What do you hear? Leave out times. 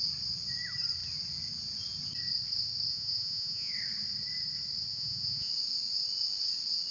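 A steady, high-pitched insect chorus carries through the dusk forest.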